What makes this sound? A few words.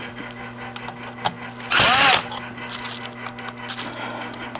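cordless drill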